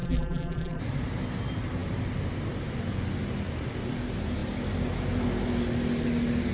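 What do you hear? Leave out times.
A passenger train of stainless-steel coaches rolling along beside the platform.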